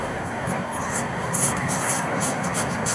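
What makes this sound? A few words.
paintbrush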